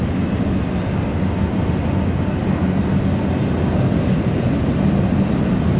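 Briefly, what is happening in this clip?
Freight train of double-stack intermodal well cars rolling past steadily at close range, its steel wheels running on the rails in an unbroken rumble.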